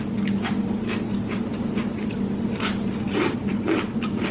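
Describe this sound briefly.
Close-up sounds of a person eating: chewing, with wet mouth clicks scattered throughout and occasional chopstick taps against a bowl, over a steady low hum.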